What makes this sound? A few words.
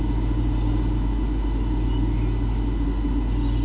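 hum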